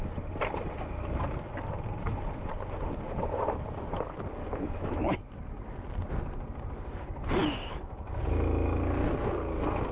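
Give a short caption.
Motorcycle engine running in low gear over a rough, broken mountain track, with scattered knocks and rattles.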